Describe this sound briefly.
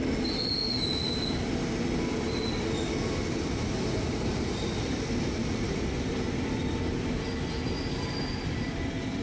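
An electric commuter train (KRL) pulls into the station with a steady running rumble.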